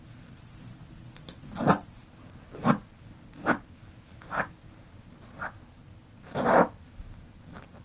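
Small scissors picking out basting stitches from a quilted fabric piece: six short, faint rasps about a second apart as the thread is snipped and drawn out of the layers, the last one longest.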